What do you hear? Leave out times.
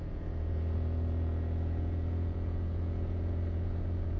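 Motorbike engine running under way, its pitch dropping and rising again a couple of times as the bike slows and picks up speed, over a steady rush of wind and road noise.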